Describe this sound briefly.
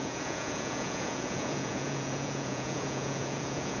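Multirotor drone's electric motors and propellers heard from the onboard camera: a loud whine of several tones that waver up and down in pitch as the throttle changes, over a steady rushing noise.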